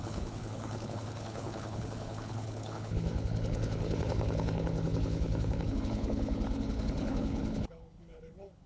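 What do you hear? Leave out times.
Helicopter running loudly overhead, a steady engine hum under a fast rotor beat, the sound changing abruptly several times as shots cut.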